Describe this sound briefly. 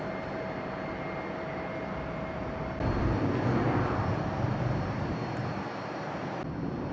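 Steady airport background noise: a broad hum and low rumble with a faint steady tone. It steps up louder.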